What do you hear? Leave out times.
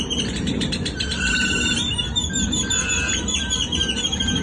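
Lots of birds chirping at once: a dense chorus of overlapping high chirps and rapid repeated notes, with a steady low background rumble underneath.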